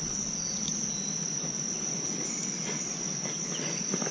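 Insects trilling steadily at one high pitch, with a few faint clicks near the end.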